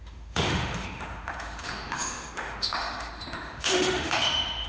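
Table tennis rally: the celluloid ball clicks sharply off the rackets and the table, with a brief high ping on each hit, roughly every half second. The first hit, about half a second in, is the loudest.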